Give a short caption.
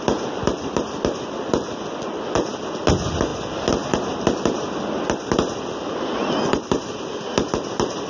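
Fireworks going off.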